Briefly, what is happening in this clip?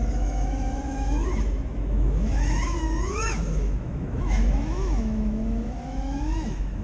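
FPV freestyle quadcopter's T-Motor Velox 2207 1950kv brushless motors whining, the pitch climbing and dropping over and over with the throttle, over a hiss of rushing air.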